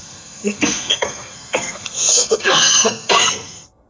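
A man coughing, a run of several coughs with the loudest about three seconds in. The sound then cuts out suddenly just before the end.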